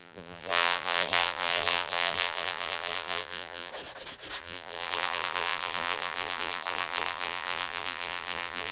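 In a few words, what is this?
sanding block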